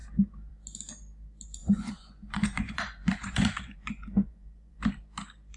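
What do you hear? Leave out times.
Typing on a computer keyboard: irregular runs of short key clicks with brief pauses.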